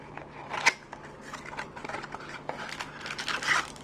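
Trading-card packaging being opened by hand: a sharp snap about a second in, then bursts of crinkling and rustling as the wrapped pack is pulled out and handled.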